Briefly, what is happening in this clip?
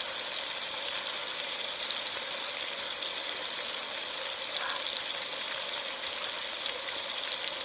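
Pork, mushrooms and mixed vegetables frying in a wok: a steady sizzling hiss.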